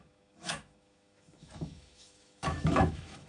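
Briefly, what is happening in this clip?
Wood being rubbed and scraped by hand in irregular strokes.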